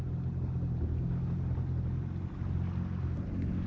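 Jet ski engine running steadily while cruising slowly, a low, even hum.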